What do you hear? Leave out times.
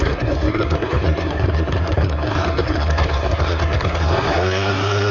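1996 Arctic Cat ZRT 600 snowmobile's three-cylinder two-stroke engine running just after a cold start at ten below zero, its pitch wavering unevenly.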